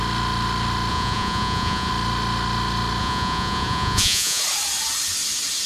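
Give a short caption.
California Air Tools air compressor running with a steady electric hum.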